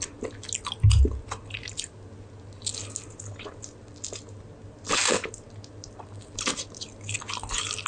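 A person biting into and chewing a slice of brown sugar bubble tea pizza studded with tapioca pearls, close to the microphone, with scattered small mouth clicks. A low thump about a second in and a sharp click a little after five seconds are the loudest sounds.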